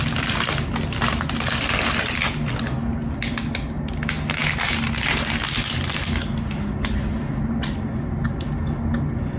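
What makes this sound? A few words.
snack wrapper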